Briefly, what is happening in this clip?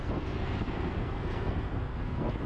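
Honda Super Cub C125's air-cooled single-cylinder 125 cc engine and exhaust running steadily while riding, mixed with heavy wind noise buffeting the microphone.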